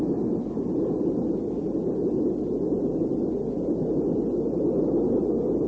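Steady, muffled rumble of a train running, with no separate exhaust beats or whistle standing out.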